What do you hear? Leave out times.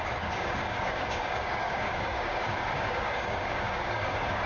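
Passenger train running at speed.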